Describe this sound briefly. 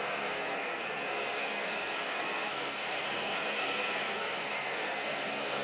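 Airbus A321's twin IAE V2500 turbofan engines running at taxi power, a steady whine with several held tones and no change in level.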